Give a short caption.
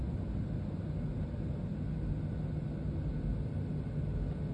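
Boeing 757-200's Pratt & Whitney PW2000-series turbofans running at low taxi power, heard from inside the cabin beside the engine: a steady low rumble with a faint steady whine.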